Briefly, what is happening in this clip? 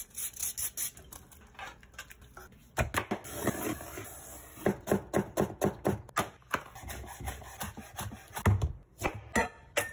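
Kitchen prep sounds.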